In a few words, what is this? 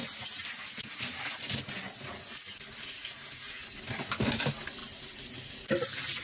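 running water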